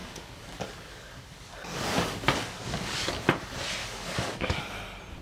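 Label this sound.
chiropractic adjustment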